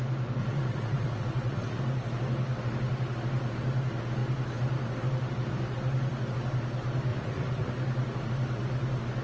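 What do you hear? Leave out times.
Steady low machine hum that does not change.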